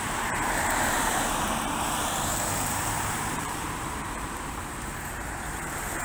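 Cars driving past one after another, a steady rush of tyre and engine noise that swells as each passes close by.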